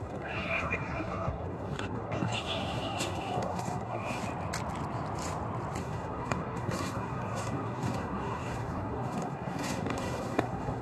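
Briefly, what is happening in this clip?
Footsteps crunching and snapping through dry brush and leaf litter, with scattered handling clicks over a steady outdoor background.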